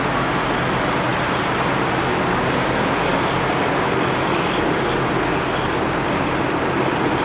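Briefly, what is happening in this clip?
Steady outdoor background hum of distant road traffic and harbour noise, even throughout, with faint voices in it.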